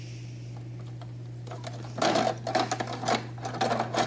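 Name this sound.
toy truck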